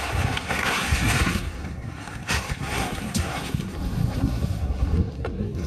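Wind buffeting the microphone: an unsteady, gusting rumble with a hiss above it and a few faint clicks.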